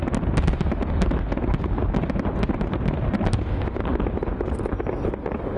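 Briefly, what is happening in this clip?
Fireworks display.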